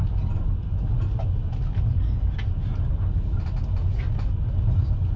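Passenger train carriage rolling along the track, heard from inside the carriage: a steady low rumble of wheels on rails, with a few faint scattered clicks and rattles.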